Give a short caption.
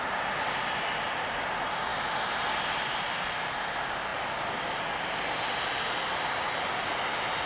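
Jet engines of a Boeing 767 airliner running, a loud steady rushing noise with a thin high whine held through it.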